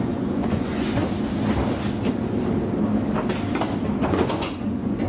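Alstom Citadis tram heard from inside the cab: a steady hum and rumble, with scattered clicks and knocks.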